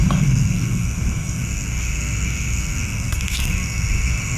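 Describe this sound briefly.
Steady chorus of animal calls at two high pitches, with a low hum beneath and a few sharp clicks.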